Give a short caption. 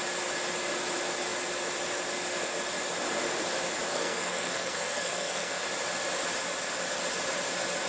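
Steady, loud whooshing hiss with a faint low hum underneath: the ventilation fans and machinery of a car ferry's enclosed vehicle deck.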